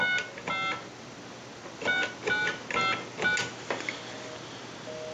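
Touch-tone keypad dialing: a quick run of three DTMF key tones, a short pause, then four more. A click follows near 4 s, then a busy signal begins, a faint two-tone beep about once a second, showing the called line is engaged.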